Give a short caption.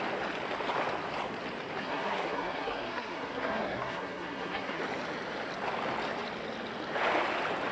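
Waves washing against the shore, rising and falling in surges over a steady hiss.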